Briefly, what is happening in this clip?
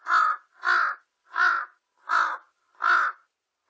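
Large-billed crow calling.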